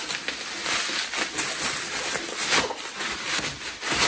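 Plastic bubble wrap rustling and crinkling as it is handled and pulled off a laptop, with irregular crackles throughout.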